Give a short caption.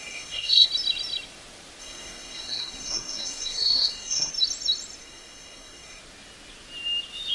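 Field recording of songbirds singing.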